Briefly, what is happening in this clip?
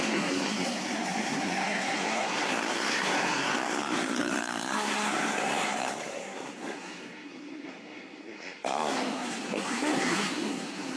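Motocross motorcycle engines racing on a dirt track, several bikes revving up and down with wavering, rising and falling pitch.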